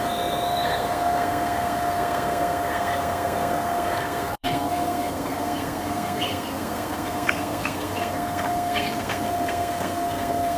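A steady hum runs throughout, with a brief dropout about four seconds in; after it, many short high bird chirps come thickly over the hum.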